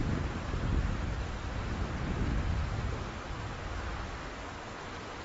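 Irregular low wind rumble on a helmet-mounted camera's microphone as a bicycle rolls along a dirt path, easing off about three seconds in to a faint steady hiss.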